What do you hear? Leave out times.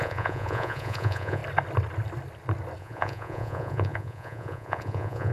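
Surfski running downwind through choppy sea: water rushing and splashing against the hull and paddle blades in uneven surges, with wind buffeting the deck-mounted camera.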